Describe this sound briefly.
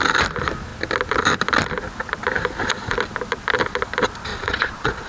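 Handling noise on the foam fuselage of a Bixler 2 RC plane right beside its onboard camera: hands rubbing, scraping and tapping in a dense, irregular run of scratchy clicks.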